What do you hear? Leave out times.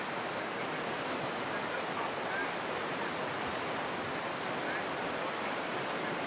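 Shallow river rushing over rocky rapids: a steady, even roar of white water.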